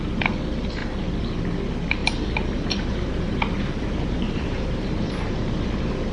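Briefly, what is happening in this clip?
Steady low background hum with a few faint, short clicks.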